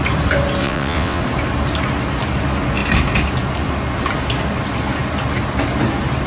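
Battered chicken pieces deep-frying in a wok of hot oil, sizzling and crackling steadily over a steady low rumble, with one louder crackle about three seconds in.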